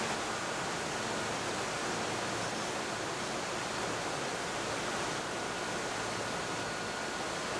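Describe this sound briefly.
Steady rushing of river water flowing over granite slabs.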